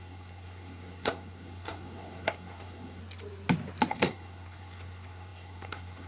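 Scissors snipping at the plastic wrap of a Blu-ray steelbook case, with the case being handled: scattered light clicks, a cluster of louder ones about four seconds in, over a faint steady low hum.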